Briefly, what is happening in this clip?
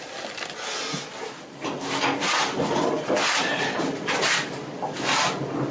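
A sharp metallic click as the foot-pressed lever of the worktable's retractable caster mechanism snaps over.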